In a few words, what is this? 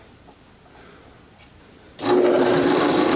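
drill press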